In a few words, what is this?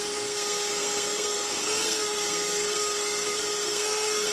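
cleaning machine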